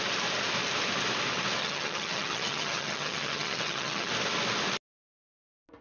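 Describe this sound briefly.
Heavy rain mixed with pea-sized hail pouring down in a steady, dense hiss.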